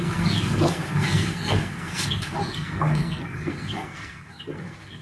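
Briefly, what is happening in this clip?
Pen of farm animals: a nursing sow grunting low and steadily.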